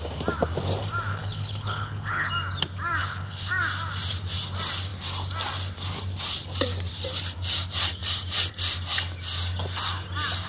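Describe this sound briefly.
A blade scraping the bristles off a scalded pig's hide in quick repeated strokes.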